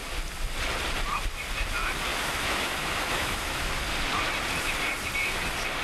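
Strong wind driving heavy rain, a loud steady rushing with wind buffeting the microphone: the winds of a rain-wrapped tornado passing close by.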